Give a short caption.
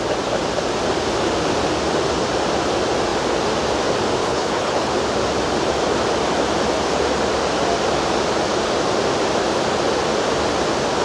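Fast-flowing river water rushing steadily over shallow broken rapids.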